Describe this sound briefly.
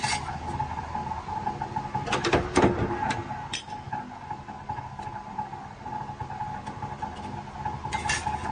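A mechanical punch press running with a steady hum and whine, while steel sheet-metal blanks and bent angle connectors clink and clank against the steel die.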